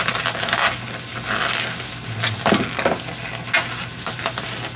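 Inflated latex 260 modelling balloons being handled as their nozzle ends are tied together: a few short rubbery rubs and scrapes of latex against latex and against gloved hands, the sharpest about three-quarters of the way through.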